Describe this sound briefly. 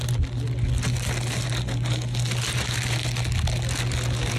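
Thin plastic shipping bag crinkling and rustling continuously as it is gripped and pulled open by hand, full of sharp irregular crackles.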